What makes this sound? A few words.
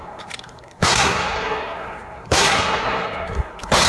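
shotgun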